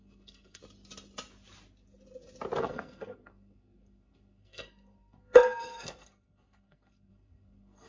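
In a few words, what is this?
kitchen sink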